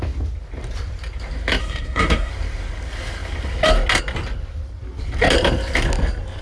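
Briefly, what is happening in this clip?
A fabric floor covering being lifted and shuffled by hand, with rustling and scattered knocks and clatters over a steady low hum.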